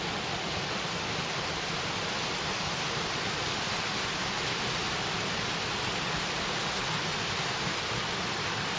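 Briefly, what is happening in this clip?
Small cascading waterfall tumbling over rock ledges into a river pool, heard close up from a kayak at its foot.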